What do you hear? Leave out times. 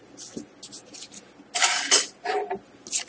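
Foil wrappers of Rookie Anthology hockey card packs crinkling and being torn open by hand, in a run of short crackly rustles.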